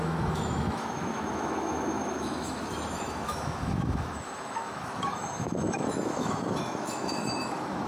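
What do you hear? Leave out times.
Wind chimes ringing on and off in a breeze, with gusts of wind buffeting the microphone.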